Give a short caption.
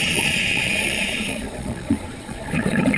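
Scuba diver breathing through a regulator underwater, heard through the camera's dive housing.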